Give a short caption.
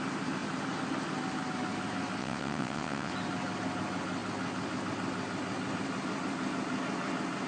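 Yard spotter tractor's diesel engine idling steadily.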